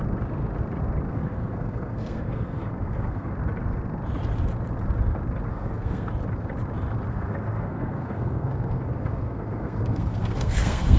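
Steady low rumble of wind on the microphone, with a few faint ticks and a brief louder handling noise near the end.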